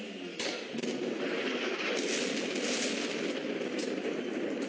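A bomb explosion from an air strike: a sharp blast about half a second in, then a long, loud rumble with crackling. A quick run of sharp cracks comes near the end.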